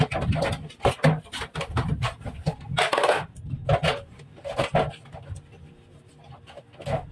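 Ceramic plates and a stainless steel basin clattering and knocking as dishes are washed and stacked by hand, with short stretches of sponge scrubbing. The knocks come irregularly, several a second at times.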